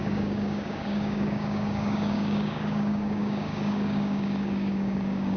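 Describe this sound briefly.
Diesel pickup truck engine held at high, steady revs under heavy load while pulling a weight-transfer sled.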